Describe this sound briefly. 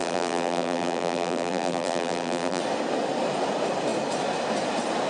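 Train of passenger coaches rolling past through station trackwork: a steady rumble of steel wheels on rail.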